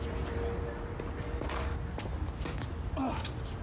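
Tennis ball struck by rackets and bouncing on a hard court during a doubles rally: a few sharp pops spaced roughly half a second to a second apart. A player's brief call about three seconds in.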